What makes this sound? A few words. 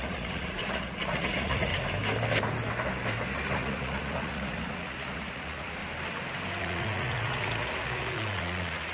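pickup truck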